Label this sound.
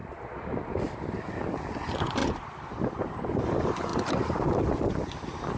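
car door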